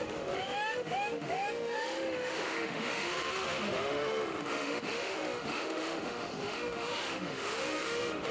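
Burnout car's engine revving hard at high rpm, its pitch swinging up and down two or three times a second as the throttle is worked, over the hiss of spinning tyres.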